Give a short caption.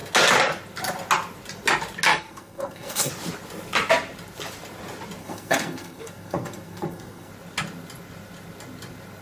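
Scattered knocks and clicks of kitchen things being handled on a worktop, about a dozen with short quiet gaps between.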